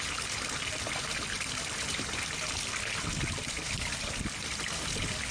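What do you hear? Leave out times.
Water trickling and splashing steadily into a backyard garden pond.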